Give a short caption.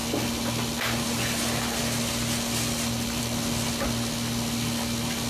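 A steady mechanical hum, like a fan or other small appliance running, with a low throb that pulses evenly under it. A few faint clicks sound over it.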